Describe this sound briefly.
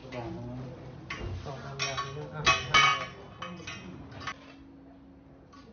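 Black steel tube parts of a home exercise machine clanking and clinking together as they are handled and pulled from crinkling plastic wrapping.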